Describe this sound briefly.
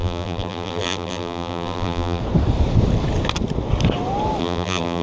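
Wind buffeting the microphone, with scattered sharp clicks and knocks as a spinning reel is cranked and handled.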